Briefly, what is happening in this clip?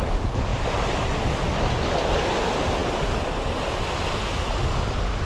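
Sea waves surging and breaking against a rock ledge, the wash swelling and easing, with wind buffeting the microphone.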